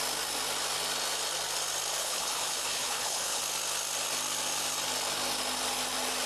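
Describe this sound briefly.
A few scattered clicks and knocks.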